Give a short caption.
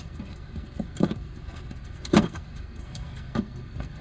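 Plastic push-pin clips on a car's splash guard being pried and popped out with a screwdriver: a few sharp clicks and pops.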